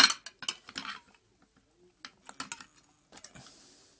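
Table knife clinking and scraping against the inside of an opened tin of pineapple rings as slices are levered out, with a cluster of sharp clinks in the first second the loudest.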